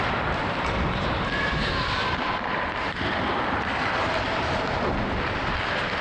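Ice hockey skates striding and scraping on rink ice, heard from a helmet-mounted camera with a steady rush of wind noise, and a single sharp click about three seconds in.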